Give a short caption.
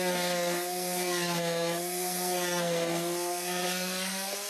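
Electric multifunction detail sander running on a wooden panel, its motor hum steady apart from a few short knocks.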